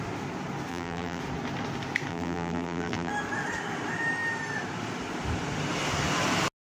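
A rooster crowing once, a held call of about a second and a half, over steady background noise, with a single sharp click about one and a half seconds in. The sound cuts off abruptly near the end.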